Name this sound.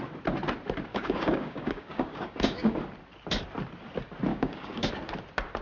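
impacts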